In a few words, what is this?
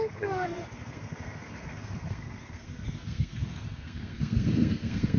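wind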